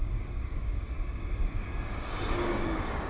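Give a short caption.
Wind rushing over a handlebar-mounted action camera's microphone on a fast downhill bicycle ride: a steady low rumble.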